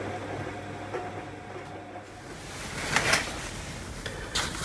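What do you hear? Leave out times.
Water poured from a plastic jug into a plastic bottle, rising in pitch as the bottle fills.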